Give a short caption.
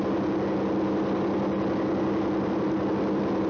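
Steady drone of a boat engine running at constant revs, with wind and water hiss.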